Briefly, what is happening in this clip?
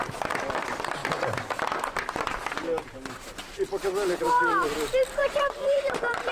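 A small crowd clapping steadily.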